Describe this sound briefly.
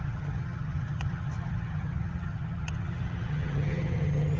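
Chevrolet Silverado Trail Boss V8 idling with a steady low exhaust rumble.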